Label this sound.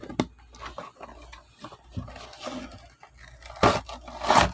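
blister pack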